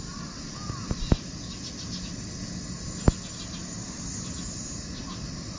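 Steady outdoor background with a high insect hiss and a faint bird chirp about a second in. Sharp clicks break through twice near the start and once, loudest, a little past three seconds.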